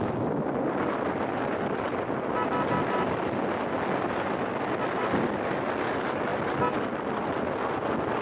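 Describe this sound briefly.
A pack of motorcycles running in close behind a bullock cart at speed.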